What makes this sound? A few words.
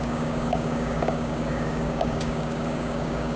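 car engine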